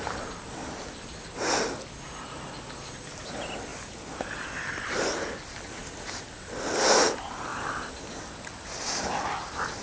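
A person's sharp, breathy exhalations, about five short bursts roughly two seconds apart, the loudest about three-quarters of the way through.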